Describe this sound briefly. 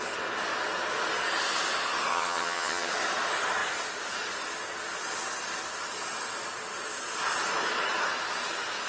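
Gas-welding torch flame (Donmet 132A micro oxy-fuel torch) hissing steadily against a steel pipe.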